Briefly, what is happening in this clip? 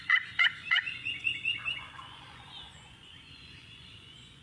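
Turkey calls.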